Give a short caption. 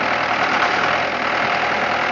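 2003 New Holland LB75 backhoe's four-cylinder diesel engine running steadily while the backhoe boom is worked.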